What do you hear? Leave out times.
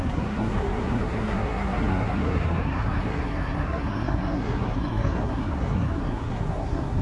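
Sound-design rumble of a spacecraft's engines under thrust.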